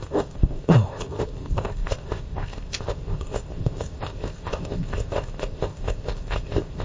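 Close-miked chewing of rice cake soup: irregular wet clicks and smacks of the mouth working soft rice cake slices, glass noodles and beef.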